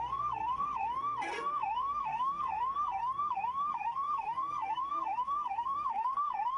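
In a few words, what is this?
ambulance siren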